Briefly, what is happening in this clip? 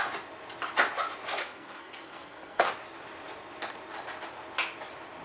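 Small cardboard product box for a Raspberry Pi 3 B+ being opened by hand: irregular scrapes, clicks and rustles of card as the flaps are worked open.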